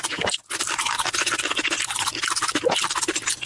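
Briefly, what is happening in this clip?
Close-miked eating sounds: a person chewing with wet, smacking mouth clicks, continuous and dense, cutting out briefly a few times.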